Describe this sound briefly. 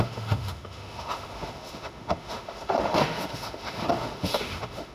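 Irregular knocks, clicks and clunks, like tools and parts being handled at a car being worked on. A few louder bangs stand out.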